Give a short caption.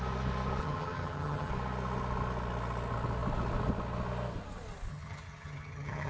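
JCB 3DX backhoe loader's diesel engine working under load while levelling soil with the front bucket.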